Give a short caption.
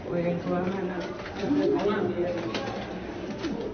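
Several people talking at once: overlapping, indistinct voices of a group, with scattered light clicks.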